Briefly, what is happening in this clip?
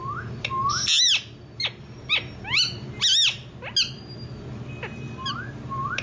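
Indian ringneck parakeet calling.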